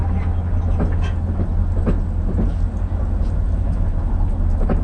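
Road traffic driving over a railroad grade crossing: cars and a box truck crossing the tracks, with a steady low rumble and scattered irregular knocks.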